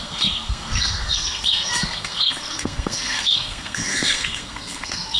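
Small birds chirping busily in short, high calls, over and over, with scattered soft knocks of footsteps on a tiled courtyard.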